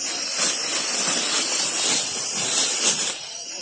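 Close, hissy rustling from someone moving about and handling things right by the microphone.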